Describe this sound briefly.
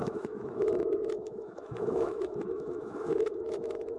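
Underwater sound picked up by a camera below the surface.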